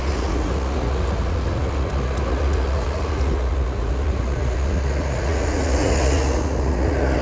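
Riding a motorcycle through town traffic: a steady low wind rumble on the microphone over engine and road noise, with a louder hiss from passing traffic near the end.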